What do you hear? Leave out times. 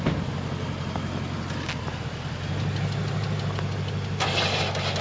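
Dodge Ram pickup's engine idling steadily.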